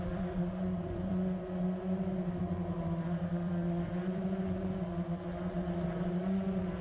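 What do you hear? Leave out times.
Blade 350 QX quadcopter's brushless motors and propellers running in flight, a steady pitched hum heard close from the camera mounted on the drone. The pitch wavers slightly.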